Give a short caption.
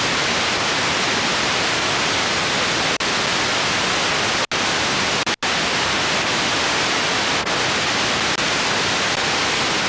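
Steady hiss of TV static, the noise that goes with snow on the screen.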